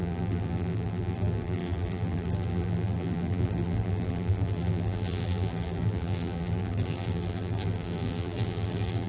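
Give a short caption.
A car idling, heard from inside the cabin as a steady low rumble.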